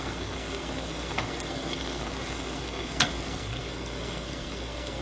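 Donut dough deep-frying in hot oil, a steady sizzle, with a sharp click about three seconds in.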